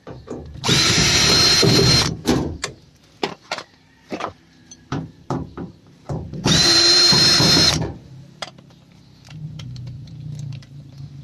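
Cordless drill-driver running in two bursts of about a second and a half each, a steady high motor whine, backing screws out of a washing machine's sheet-metal back cover. Short clicks and knocks come between the bursts.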